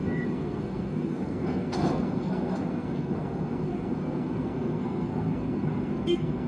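Hydraulic piling rig's diesel engine running steadily, with a metallic clank about two seconds in and a short sharp knock near the end.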